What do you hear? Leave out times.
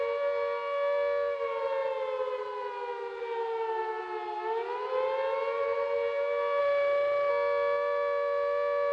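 Wartime air-raid siren sounding the rising and falling wail of the alert warning.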